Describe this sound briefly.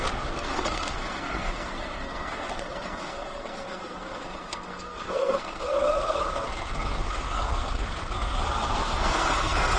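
Electric dirt bike motor whining while riding, its pitch rising and falling with the throttle, under heavy wind buffeting on the helmet-mounted microphone.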